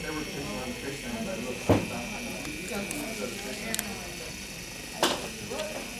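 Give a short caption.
Defibrillator monitor's built-in strip printer running as it feeds out an ECG rhythm strip: a steady motor whine with a few clicks.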